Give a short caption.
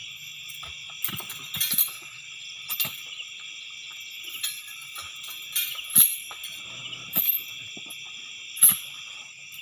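Oil palm fruit bunches being speared with metal-tipped poles and thrown up onto a truck's load, heard as sharp knocks and thuds at irregular intervals. Crickets chirr steadily underneath.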